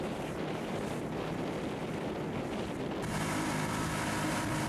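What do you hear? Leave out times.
Wind and water noise.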